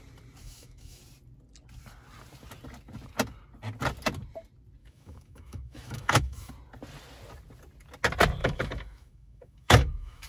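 Irregular clicks, knocks and thunks from handling a pickup's doors and fittings. The loudest is a sharp thunk about nine and a half seconds in.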